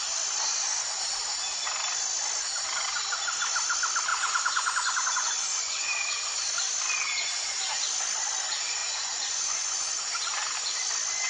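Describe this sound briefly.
Rainforest ambience.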